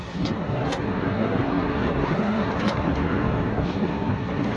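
Steady rushing noise of a passing motor vehicle, with a faint low hum.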